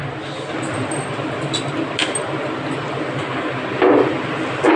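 Handling knocks on a stainless-steel colander of raw chicken: a light click about two seconds in, then two short, louder clattering knocks near the end, the last the loudest.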